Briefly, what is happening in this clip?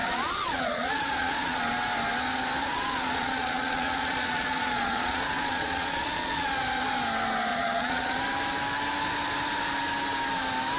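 GEPRC Cinelog 35 cinewhoop's brushless motors and propellers whining as it flies, heard from the onboard camera, the pitch wavering with the throttle.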